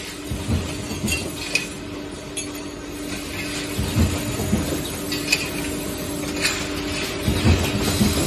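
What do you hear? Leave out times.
Solar panel aluminium frame processing line running: a steady machine hum under irregular metallic clanks and knocks as the aluminium profiles are moved along the conveyors.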